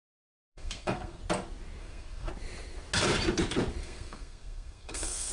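Silence at first, then faint scattered clicks and knocks, with a short hiss near the end.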